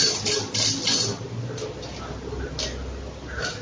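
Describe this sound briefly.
A budgerigar pecking and tugging with its beak at a plastic mesh bag and the packaging inside it, giving several bursts of quick clicks and crinkling with quiet pauses between.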